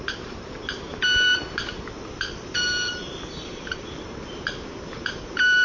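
Club-winged manakin's courtship sound, made with its wing feathers. Sharp ticks are each followed by a steady, high ringing tone of about half a second, three times over.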